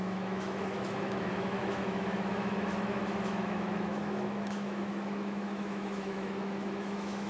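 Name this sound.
bus engine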